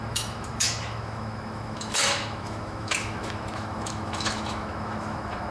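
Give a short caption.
Steel folding tire step clanking and clicking as it is adjusted, folded and set against a truck tire. There are a few sharp metal knocks.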